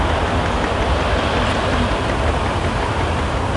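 Steady background noise, a low rumble under an even hiss, with no distinct events.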